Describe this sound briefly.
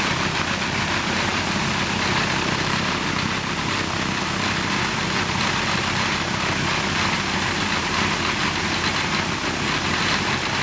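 Ilyushin Il-14's Shvetsov ASh-82T fourteen-cylinder radial piston engine running steadily on the ground during an engine run-up, with its propeller turning.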